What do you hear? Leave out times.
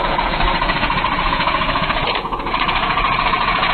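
A tractor engine running steadily across the field under wind noise.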